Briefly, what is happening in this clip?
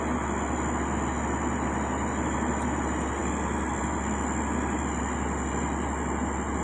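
Diesel engine of heavy road-construction machinery running steadily, with no pauses or revving.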